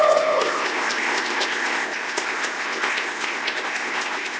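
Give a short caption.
Audience applauding steadily. Early on, one voice in the crowd calls out briefly.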